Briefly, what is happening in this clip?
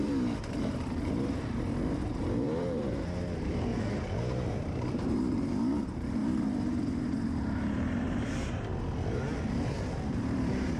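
Several enduro dirt bikes revving together, their engine notes rising and falling and overlapping without a break.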